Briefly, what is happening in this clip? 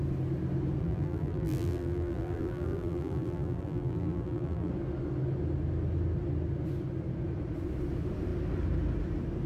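The rear-mounted Scania OC9 five-cylinder diesel engine of a Scania K250 UB city bus running steadily, heard from inside the passenger cabin.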